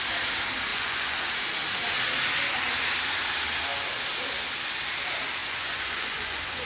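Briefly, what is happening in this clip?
Heavy downpour falling steadily on a flooded street and pavement, a dense even hiss of splashing water.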